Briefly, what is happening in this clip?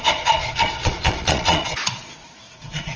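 Repeated scraping strokes of a hand tool shaving down a white oak axe handle.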